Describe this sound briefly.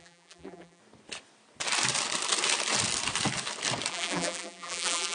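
Clear plastic bag crinkling as hands unwrap a router.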